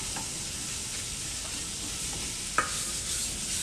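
Lean minced beef sizzling in butter and olive oil in a frying pan while a spatula stirs and scrapes it, browning the mince as the first stage of a ragù bolognese. A single sharp knock of the spatula on the pan comes near the three-second mark.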